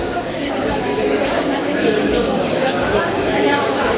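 Crowd chatter: many people talking at once in a large hall, a steady mix of overlapping conversations with no single voice standing out.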